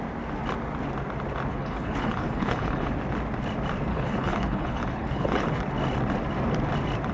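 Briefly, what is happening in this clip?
Car driving on a forest road, heard from inside by the dashcam: engine and tyre rumble with scattered small knocks and clicks.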